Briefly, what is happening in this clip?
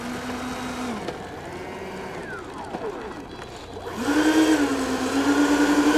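Electric motors of an RC Su-35 model jet whining under throttle on the ground.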